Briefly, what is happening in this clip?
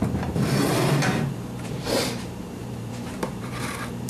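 Kitchen containers and a spatula handled on a countertop: several short rubbing and scraping sounds.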